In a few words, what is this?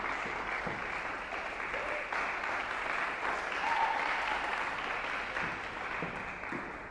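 audience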